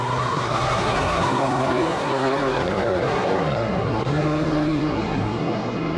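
Drag racing car accelerating hard down the strip, its engine note climbing in pitch and stepping at gear changes, loudest about one and a half seconds in.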